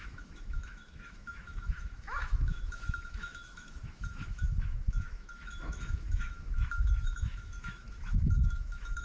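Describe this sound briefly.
A bell ringing steadily and unbroken.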